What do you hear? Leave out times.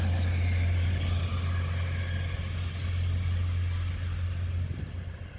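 Grand Central Class 180 diesel multiple unit pulling out past the platform: a loud, steady low rumble from its underfloor diesel engines.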